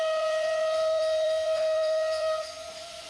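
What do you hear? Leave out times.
PESA SA135 diesel railcar running as it pulls away.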